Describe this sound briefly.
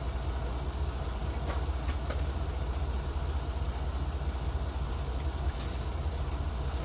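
Steady low rumble of an idling semi-truck diesel engine, heard from inside the cab, with a few faint clicks.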